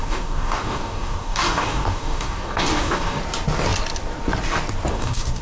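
Irregular knocks, clicks and scrapes of a person moving about and handling things in an abandoned building, with a few louder scraping rustles about one and a half, two and a half and four and a half seconds in.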